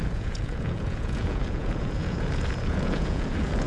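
Steady low rumble of wind buffeting the microphone while riding an electric unicycle along a dry dirt trail, with a few faint ticks of grit under the tyre.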